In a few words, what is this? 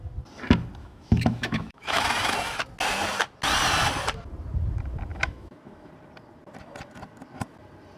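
power drill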